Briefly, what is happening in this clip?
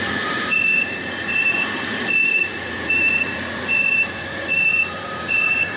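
Backup alarms of construction machinery.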